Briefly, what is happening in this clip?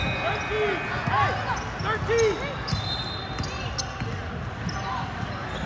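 Basketball game in a large indoor hall: a ball bouncing on the hardwood court amid scattered knocks, with players and spectators calling out.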